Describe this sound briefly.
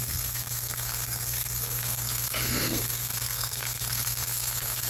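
Shredded cheddar cheese sizzling and crackling in a hot nonstick frying pan, a steady hiss with small pops as the cheese bubbles but is not yet crisp.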